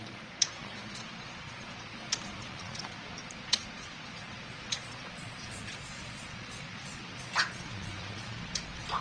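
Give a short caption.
Hand eating from a steel plate: fingers tearing puri and mixing rice with wet chicken curry, giving soft squishes and scattered sharp clicks against the plate.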